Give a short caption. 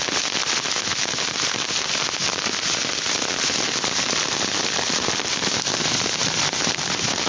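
Steady rain falling on open farm fields: a dense, even hiss made of many fine drop impacts.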